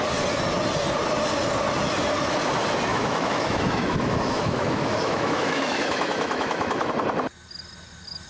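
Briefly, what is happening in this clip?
Intermodal freight train of trailers on flatcars rolling past close by: loud, steady wheel-on-rail noise with a squealing tone from the wheels.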